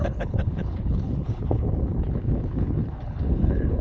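Wind rumbling on a phone microphone aboard a small sailboat under way, with the rush of water from the moving boat beneath it; the noise is steady and sits mostly low.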